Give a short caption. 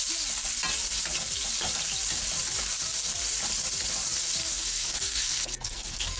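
Oil sizzling and frying in a nonstick wok while a wooden spatula stirs, with frequent small scrapes and taps of the spatula against the pan.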